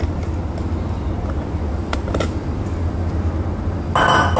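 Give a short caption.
Glass bowls and kitchen utensils being handled: a few light clicks and taps.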